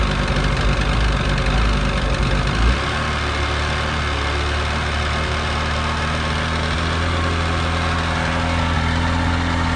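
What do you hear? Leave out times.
Jet ski engine idling steadily in the water, running on a newly replaced exhaust manifold during a leak check.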